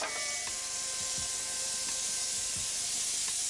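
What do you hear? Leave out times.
Steam hissing steadily from the LMS Coronation-class locomotive 46229 Duchess of Hamilton, escaping around the cylinders. Faint steady whistling tones run through the hiss.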